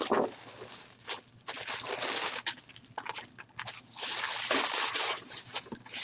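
Plastic packaging crinkling and rustling in several bursts as a bag is unwrapped by hand, with a sharp crackle at the start.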